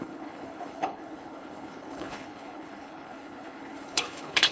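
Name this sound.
angle grinder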